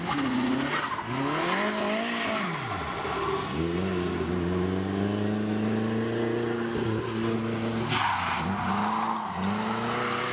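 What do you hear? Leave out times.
Drift cars sliding through corners: engines revving up and down over and over as the throttle is worked.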